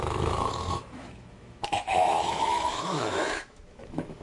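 A person making two long, rough, rude noises with the mouth and throat as an answer in place of words. The first lasts about a second, and the second, about a second later, lasts nearly two seconds.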